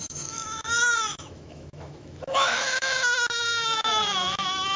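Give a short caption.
Newborn baby crying as it is handled: a few short wails.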